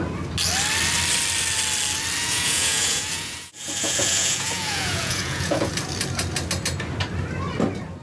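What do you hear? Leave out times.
Power tool working on metal.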